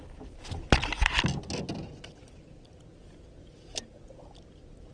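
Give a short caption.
Handling noise from a baitcasting rod and reel being worked against a hooked musky, with jacket sleeves rustling close to the microphone.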